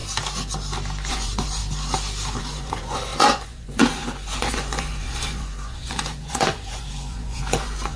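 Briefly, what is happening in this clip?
Leather-gloved fingers rub faintly over a crushed aluminium Coke can, and the can gives a few sharp clicks.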